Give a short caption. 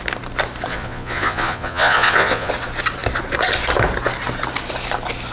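A small cardboard box being opened by hand: soft, irregular scrapes and taps of the card flaps, with light crinkling of the plastic bag around a cable inside.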